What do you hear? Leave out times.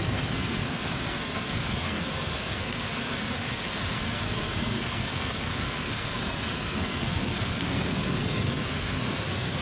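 Steady rain falling, under a constant low rumble of thunder that swells and fades a couple of times.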